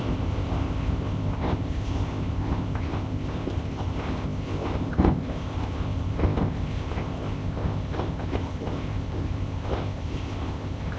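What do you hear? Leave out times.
Wooden motorboat under way at a steady speed: the engine's constant low hum under the rush of water along the hull, with irregular slaps of chop against the bow and wind buffeting the microphone.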